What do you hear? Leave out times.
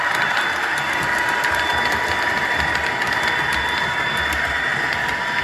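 Sound-equipped model diesel locomotive playing a steady running engine sound through its speaker, with the train's wheels rolling and lightly clicking over the track.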